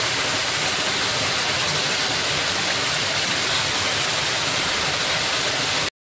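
Steady, even rushing hiss of outdoor ambience with no distinct events, cutting off abruptly about five and a half seconds in.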